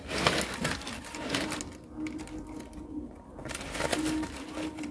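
Dry palm strips rustling and scraping as they are threaded and pulled through a woven palm chair cover, in two spells with small clicks. A faint low tone comes and goes underneath.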